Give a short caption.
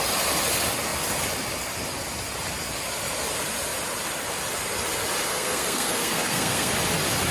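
Ocean surf breaking and washing over black lava rocks and the concrete armour blocks of a breakwater. It comes in several swells.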